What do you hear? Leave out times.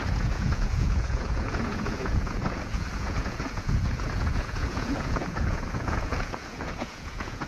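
Mountain bike riding down a rough trail: the tyres crunch over loose gravel and stones.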